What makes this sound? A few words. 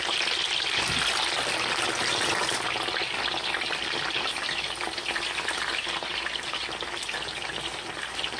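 frying food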